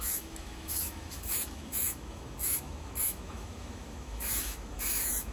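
Aerosol spray can of Abro matt black paint hissing in short repeated bursts, about one every half second, then two longer sprays near the end, as it coats a plastic motorcycle mudguard.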